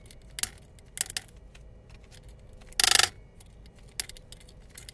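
Hammer striking a steel rod used as a punch to drive the lower steering-stem bearing race out of a dirt bike's steering head: sharp metallic taps, spaced out, with a longer strike about three seconds in.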